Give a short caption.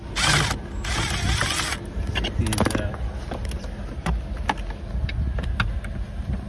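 Hand tools clicking and knocking on metal and plastic under a car's dashboard as screws and a trim plate are removed.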